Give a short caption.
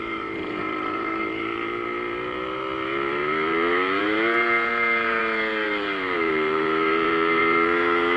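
Jawa Babetta moped's 50 cc two-stroke engine running under way with a high buzzing note that climbs slowly.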